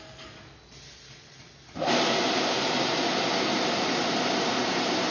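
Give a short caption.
Automatic rollover car wash machine: regular mechanical ticking with a steady whine.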